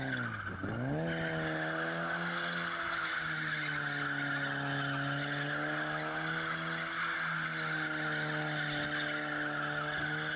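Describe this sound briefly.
Ford Sierra 2.0 doing donuts.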